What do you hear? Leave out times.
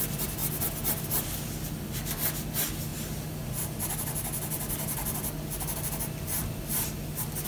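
Graphite pencil scratching across paper in many short, quick hatching strokes, faint and irregular, as fur stripes are shaded in.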